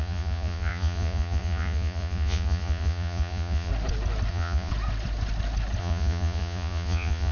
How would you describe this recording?
An old petrol-driven water pump. Sony M10 homemade primo array.